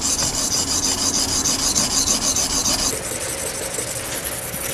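A soaked 220-grit Boride CS-HD silicon carbide stone on a guided rod sharpener is stroked along a 440C steel knife's bevel: a continuous abrasive scraping rasp of rough grinding to set the edge.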